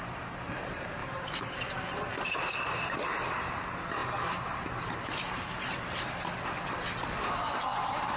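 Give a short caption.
Tennis balls struck by rackets and bouncing on a hard court during a doubles rally.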